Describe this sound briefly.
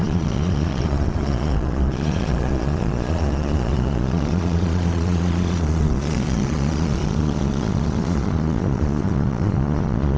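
Moped engine running steadily on the move, with wind rushing over the microphone.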